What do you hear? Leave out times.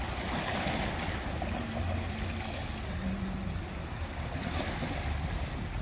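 Small sea waves lapping and splashing against the rocks at the shore.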